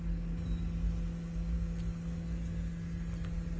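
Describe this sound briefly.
A circuit board being unclamped from a metal PCB holder and lifted out: a few light clicks.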